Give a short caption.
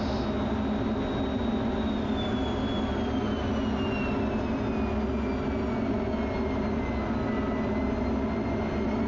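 Steady roar of an F-16 fighter jet's engine and airflow heard inside the cockpit.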